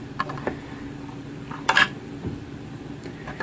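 Small plastic clicks and handling noise as an RJ45 Ethernet plug is worked into a jack on the back of a Verifone VX 820 Duet base station, with one sharper click about one and a half seconds in, over a faint steady hum.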